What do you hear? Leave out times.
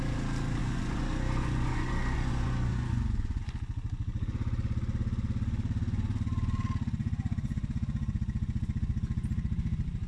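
Honda ATV engine running as it rides along a rough forest trail.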